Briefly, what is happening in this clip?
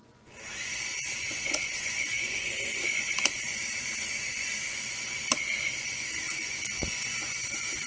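Milling machine spindle running with a steady high-pitched whine while an end mill faces the sawn face of an aluminium part.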